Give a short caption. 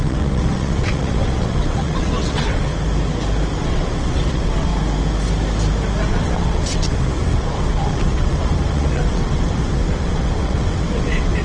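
Steady low rumble of outdoor background noise, with faint distant voices and a few brief clicks.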